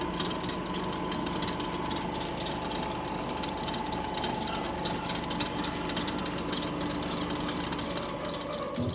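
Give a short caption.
A steady mechanical clattering drone with a constant hum underneath, cutting in abruptly from silence.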